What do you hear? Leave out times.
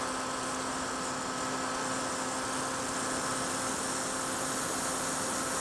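Sky Cruiser 2400 radio-controlled model plane's motor and propeller running steadily in flight, as heard from the onboard camera, over a steady rushing noise.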